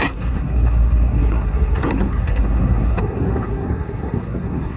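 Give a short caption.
Caterpillar crawler excavator's diesel engine running with a deep rumble and a steady whine, with scattered metal clanks as the machine moves on its steel tracks.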